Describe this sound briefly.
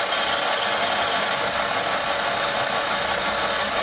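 Metal lathe running steadily, with a twist drill boring into the spinning metal bar.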